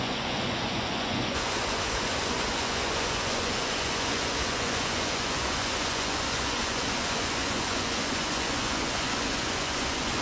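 River water rushing: a loud, steady rush of flowing water.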